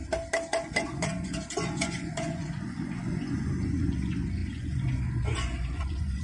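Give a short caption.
Hot oil sizzling and crackling under a martabak telor frying on a large flat iron griddle.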